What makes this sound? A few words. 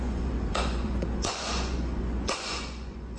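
hammer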